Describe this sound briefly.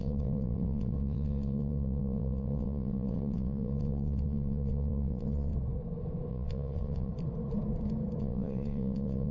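Wind buffeting and road rumble on an action camera riding on a road bike at around 30 km/h, with small rattles and ticks from the camera mount over the tarmac.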